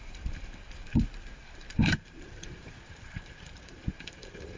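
Underwater sound with faint crackling and two sharp knocks, one about a second in and a louder one about two seconds in.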